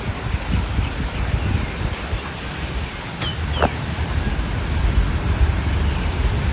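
Evening outdoor ambience: a thin, steady high insect drone over a low rumble, with a couple of brief chirps about halfway through.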